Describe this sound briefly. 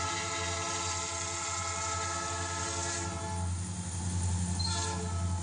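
Norfolk Southern diesel locomotive's air horn sounding for the grade crossing.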